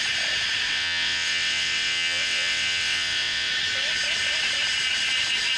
中路坑, 埔里鎮桃米里 - Cicada and Dogs barking
Cicada sounds, Dogs barking
Zoom H2n MS+XY
6 June 2016, 18:13